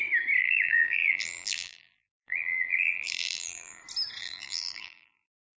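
A songbird singing two phrases with a short pause between them. Each phrase is a run of clear whistled notes that ends in higher, thinner twittering.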